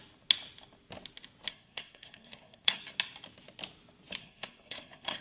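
Screwdriver undoing the terminal screws on the back of a double wall socket and the copper wires being pulled free: irregular light clicks and ticks of metal and plastic, a few a second.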